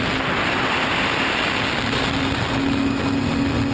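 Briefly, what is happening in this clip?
TBS Discovery quadcopter's electric motors and propellers whining in flight, the pitch stepping up and down as the throttle changes.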